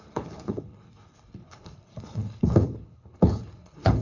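Wooden sticks knocking against a tabletop in a string of dull thunks, the loudest three in the second half, as cord is wrapped around a lashed cross of sticks and pulled tight.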